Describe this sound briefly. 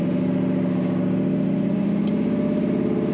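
1956 Ford pickup truck's engine pulling under acceleration.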